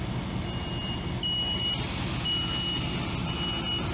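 Train door warning beeps, a high tone sounding about once a second, four times, over the steady low hum of the standing train: the signal that the doors are about to close.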